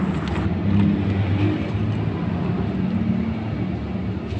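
Low, steady hum of vehicle engines from street traffic.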